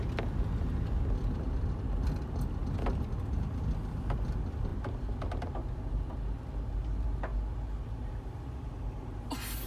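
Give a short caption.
Car driving slowly, heard from inside the cabin as a steady low road and engine rumble with occasional clicks.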